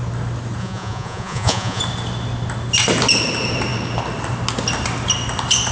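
Table tennis rally: the ball clicking off the paddles and the table in a run of sharp pings, each with a brief ring, coming quicker in the second half. A steady low hum sits underneath.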